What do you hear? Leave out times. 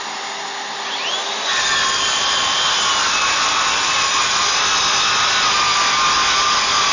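Makita XSH04 18V brushless sub-compact circular saw with a 6-1/2" blade.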